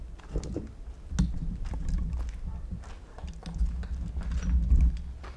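Footsteps on a rubble-strewn concrete floor: irregular steps and scrapes of shoes over broken concrete and debris, over a low rumble.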